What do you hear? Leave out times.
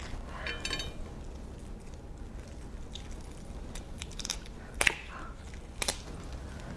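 Large raw marinated prawn being pulled apart and peeled by hand: irregular crackling of the shell and wet tearing, mixed with close-miked biting and chewing.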